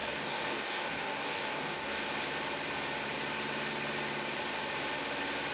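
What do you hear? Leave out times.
Piston engine and propeller of a Van's RV-6 light aircraft in steady cruise, heard inside the cockpit as an even, unbroken drone.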